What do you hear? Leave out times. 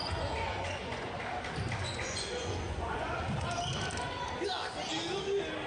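Basketball being dribbled on a gym's hardwood floor during play, bounces echoing in the large hall, under indistinct voices and shouts from players and spectators.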